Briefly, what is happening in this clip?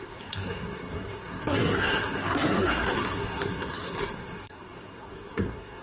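Rusted pistol parts being handled on a frame clamped in a steel bench vise.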